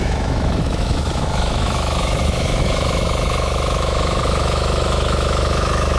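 Weima single-cylinder diesel engine on a walk-behind rotary power weeder, running steadily under load while its rotor tills the soil.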